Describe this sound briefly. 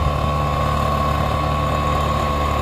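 Two-stroke engine of a backpack power duster running at a steady speed, its fan blowing sulphur dust, with a constant high whine over the engine note.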